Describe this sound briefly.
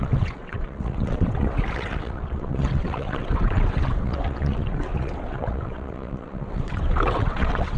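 Repeated kayak paddle strokes splashing through calm sea water from an inflatable kayak, with wind buffeting the microphone.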